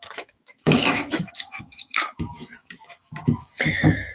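Close-up chewing and crunching of a spicy snack, with a loud crunch about half a second in and irregular chewing after it.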